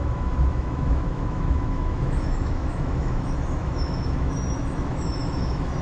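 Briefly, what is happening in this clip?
Tram running along its tracks, heard from inside: a steady heavy low rumble of wheels on rail and motors.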